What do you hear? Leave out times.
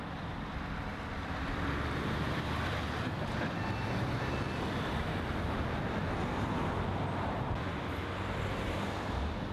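Steady road traffic: heavy lorries and cars driving past, with diesel engine rumble swelling as each lorry goes by over continuous tyre noise.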